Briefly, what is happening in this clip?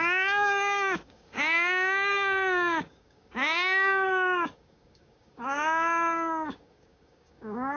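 Cat meowing over and over.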